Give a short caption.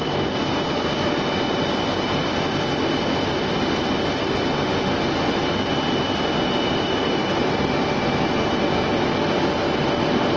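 A 180-type EPE foam sheet extrusion line running: a steady, even machine hiss and hum with several constant high whining tones on top, unchanging throughout.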